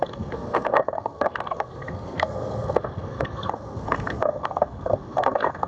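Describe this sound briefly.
Ride noise from a Citibike rolling along a paved park road: a steady rumble with frequent, irregular rattles and knocks.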